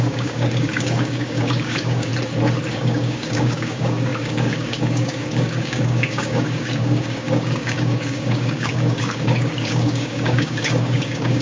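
Montgomery Ward wringer washer agitating clothes in a tub of water: a steady electric motor hum under continuous, irregular sloshing and splashing.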